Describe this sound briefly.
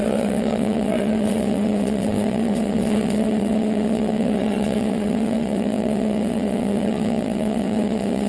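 A steady mechanical drone: a constant low hum with a higher tone an octave above it over an even rushing noise, unchanging throughout.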